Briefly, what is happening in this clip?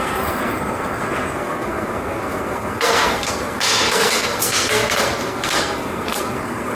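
A steady mechanical rumble.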